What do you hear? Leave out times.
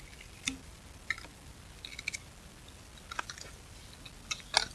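Hatchet working a wooden stick: a few sparse, faint taps.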